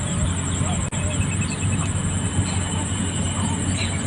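Outdoor ambience at a lake shore: a steady high insect trill with a few faint bird chirps over a low rumble.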